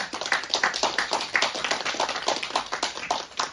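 Small audience applauding: a quick run of separate hand claps that thins out and dies away near the end.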